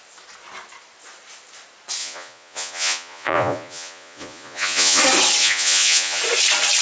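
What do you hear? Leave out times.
Kitchen handling sounds: rustling carrot greens, scissors snipping off the tops, and light knocks on a wooden cutting board and worktop, with one sharper knock.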